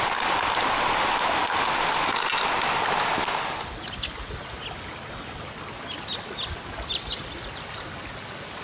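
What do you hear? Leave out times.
Hot coffee poured from a blue enamel camp coffee pot into a stainless steel cup, splashing and gurgling, its pitch rising as the cup fills.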